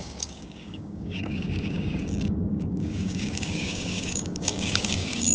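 Light clicks and rattles from handling fishing tackle (lure, line and spinning reel) over a steady low rumble that swells about a second in.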